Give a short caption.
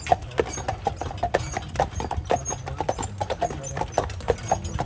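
Hooves of a pair of carriage horses clip-clopping at a steady walk on a paved trail, a continuous rhythm of sharp hoof strikes.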